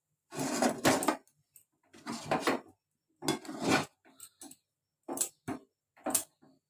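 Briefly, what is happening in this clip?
Flat metal spatula scraping and stirring rice flour through hot water in an aluminium kadai, in short bursts of scrapes and clinks with pauses between them, as the flour is cooked into a thick dough.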